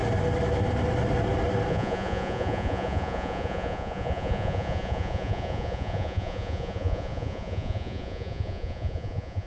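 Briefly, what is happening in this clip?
Tohoku Shinkansen E5 series Yamabiko coupled to an E3 series Tsubasa, departing and running away with the E3 cars at the rear. A rumble carries a steady whine of several tones, and both fade as the train draws off.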